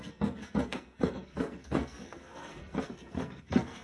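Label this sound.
footsteps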